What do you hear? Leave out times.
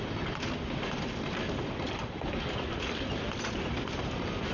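Passenger coaches rolling past at close range: a steady rumble of the trucks with an irregular run of sharp clicks and clacks from the wheels on the track.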